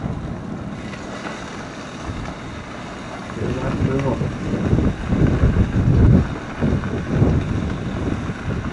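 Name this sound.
wind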